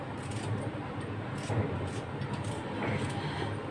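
A small knife slicing an onion on a steel plate, with a few faint taps of the blade against the plate over a steady background hiss.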